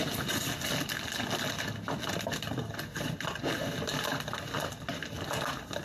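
Rummaging through a bag crammed with makeup products: irregular clicks, clatters and crinkles of cosmetic cases and packaging being shifted about.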